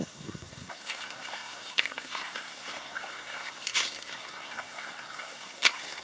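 Shallow water splashing and trickling as hands work through it among loose stones, with a few sharp knocks.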